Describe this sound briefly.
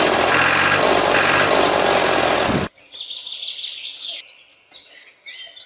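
Steady engine-like running noise with a repeating pulse.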